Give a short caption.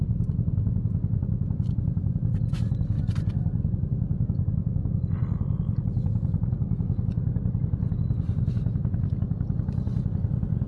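A small engine running steadily: a low, even rumble with a fast regular pulse.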